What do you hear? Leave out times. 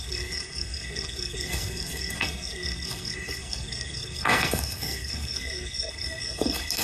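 Debris being cleared off littered ground by hand: scattered clinks and clatters as pieces are picked up and tossed aside.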